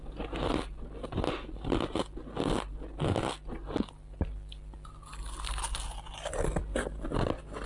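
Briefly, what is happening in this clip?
Close-miked chewing and crunching of mouthfuls of purple shaved ice.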